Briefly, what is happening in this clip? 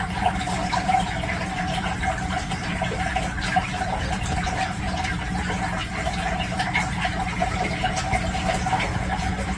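Steady trickling and dripping of water in a turtle tank, with many small ticks and a constant low hum underneath.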